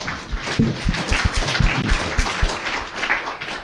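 Audience applauding; the clapping starts at once and dies away near the end.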